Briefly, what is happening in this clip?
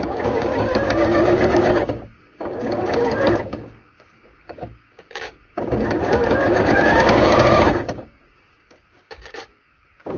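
Electric sewing machine with a zipper foot stitching a zipper seam in four short runs, each starting with a rising whine as the motor speeds up, and stopping in between with only a few small clicks.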